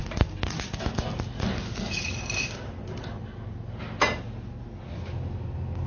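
Whole coriander and cumin seeds, black peppercorns and dried red chilies being dry-roasted in a nonstick pan and stirred with a spatula: a dense rattle, scraping and crackle of seeds for about three seconds. Then a single sharp click about four seconds in, and a low steady hum near the end.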